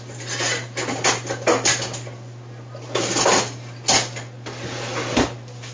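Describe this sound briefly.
Kitchen handling noises: irregular knocks, clinks and scrapes of dishes and utensils.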